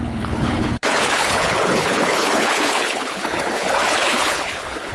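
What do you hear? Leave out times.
Wind rumbling on the microphone over lapping water.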